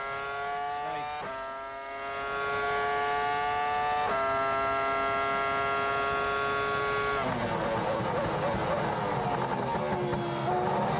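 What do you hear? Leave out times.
Ferrari V10 Formula 1 engine heard from the onboard camera, screaming up through the gears with quick upshifts, each marked by a sharp drop in pitch.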